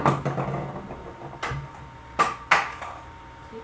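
Hard objects being handled and knocked together close to the microphone: a burst of clattering right at the start, a knock about one and a half seconds in, then two sharp knocks in quick succession about two and a half seconds in.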